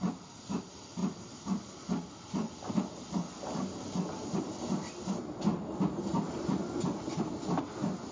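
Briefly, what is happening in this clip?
GWR prairie tank steam locomotive pulling away with a train.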